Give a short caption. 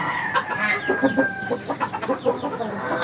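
Rooster clucking as it pecks and scratches in dry straw, with frequent short clicks and rustles.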